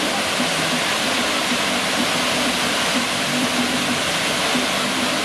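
Waterfall pouring: a steady, loud rush of falling water.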